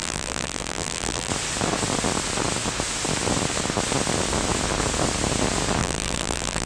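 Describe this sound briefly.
Steady hiss of an old film soundtrack.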